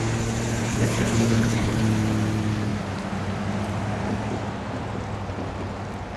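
Pickup truck pulling away: a steady engine hum over tyre noise, loudest about one and a half seconds in, then fading.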